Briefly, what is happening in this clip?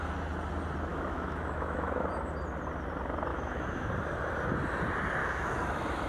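Helicopter rotors and turbine engines running close by, with strong gusty wind on the microphone. A steady low hum in the first part gives way to rougher, rushing noise.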